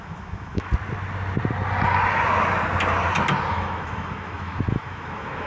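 A vehicle passing by, its noise swelling and then fading over a few seconds, with a few light clicks on top.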